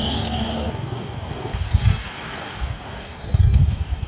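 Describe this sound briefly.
Short high bird chirps and gliding whistles.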